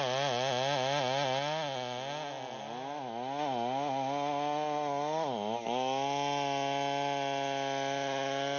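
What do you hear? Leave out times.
Stihl 070 two-stroke chainsaw ripping lengthwise through a large log under heavy load.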